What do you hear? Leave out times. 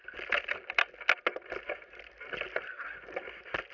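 Mountain bike descending a rough forest trail.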